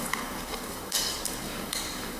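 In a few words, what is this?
chalice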